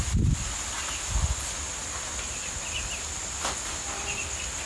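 Night insects such as crickets keep up a steady high-pitched trill, with a few faint chirps over it. Two low dull thumps come about half a second and one and a half seconds in, the first the loudest.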